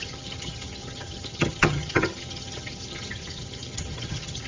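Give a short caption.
Egg-and-cornflour-coated chicken pieces shallow-frying in hot oil in a frying pan: a steady sizzle with fine crackling.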